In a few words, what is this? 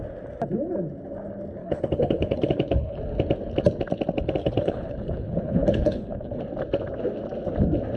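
airsoft gun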